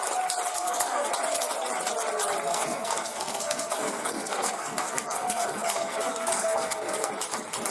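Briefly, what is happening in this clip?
Spectators clapping rapidly after a goal, with a long steady tone slowly falling in pitch underneath.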